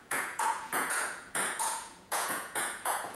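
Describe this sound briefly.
Table tennis rally.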